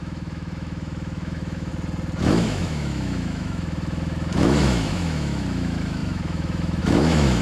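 BMW R1250GS Adventure's boxer twin idling through a Jekill & Hyde exhaust with catalysed header, its valve set half open in dynamic mode. The throttle is blipped three times, each rev rising quickly and falling back to idle.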